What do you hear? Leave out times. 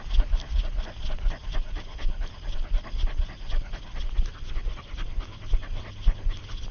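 A dog panting.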